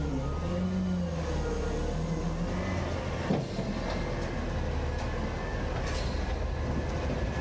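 Autocar/Heil front-loader garbage truck running as it creeps forward, a steady low engine drone with a wavering whine over it, and a single sharp knock about three and a half seconds in.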